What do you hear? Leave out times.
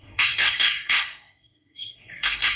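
White-rumped shama (murai batu) singing: short bursts of harsh, rapid rattling notes alternate with long, fast warbling and trilled phrases. It ends on a long trill that slides steadily down in pitch.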